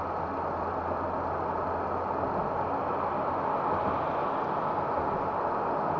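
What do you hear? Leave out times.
Steady road and engine noise inside a camper's cab while driving at highway speed: tyres on asphalt over a low engine drone.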